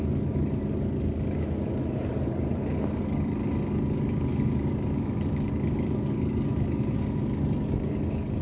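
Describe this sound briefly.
Steady low rumble with a hum running under it, the continuous background noise of a supermarket floor.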